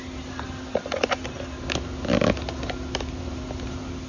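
Handling noise from a handheld phone: a few light clicks and a brief low rustle about two and a half seconds in, over a steady low hum.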